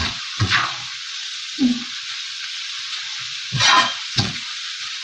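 Shredded chicken and onion sizzling steadily in hot oil in a frying pan, with a slotted spatula scraping and knocking against the pan in irregular stirring strokes. The chicken is being fried down until dry and golden to make chicken floss.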